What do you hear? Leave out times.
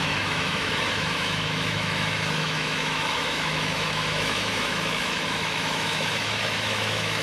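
Antique Allis-Chalmers farm tractor engine working under load at steady throttle, dragging a weight-transfer pulling sled.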